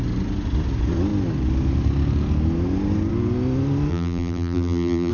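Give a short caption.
Honda Hornet's inline-four motorcycle engine running at low, steady revs.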